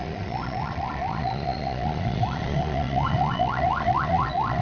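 A car alarm siren sounding a run of quick rising whoops, scattered at first and then coming about five a second from about three seconds in, over the low rumble of street traffic.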